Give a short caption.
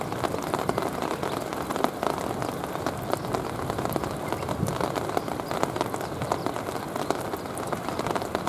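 Steady rain falling: an even hiss made of many small drop impacts, with no change in strength.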